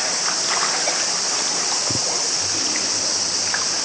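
Steady, high-pitched drone of a cicada chorus, holding at one level throughout.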